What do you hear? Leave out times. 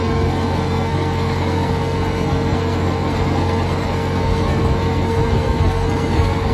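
An engine running steadily, with a constant hum held at one pitch over a low rumble.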